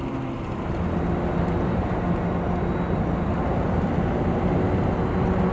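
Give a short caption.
Car engine and road noise heard from inside the cabin while driving.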